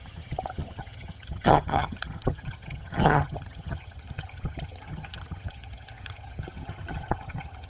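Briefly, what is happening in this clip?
Muffled underwater sound of a GoPro in its waterproof housing.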